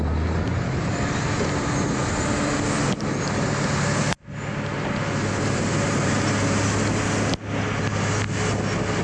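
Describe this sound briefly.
Shantui SD32 crawler bulldozer's diesel engine running steadily at working revs as it pushes rock and soil, broken by a few sudden brief dropouts.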